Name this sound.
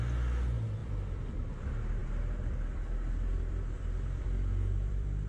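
vehicle engine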